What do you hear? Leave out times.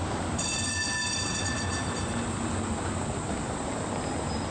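Škoda 15T ForCity tram running past on street track, a steady rumble of wheels on rails.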